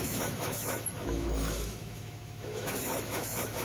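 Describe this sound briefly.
Pick-and-place machine running in fast mode: its head and suction nozzle shuttle between parts tray and fixture in a rapid stream of ticks and clicks over a steady low hum, with a few brief pauses.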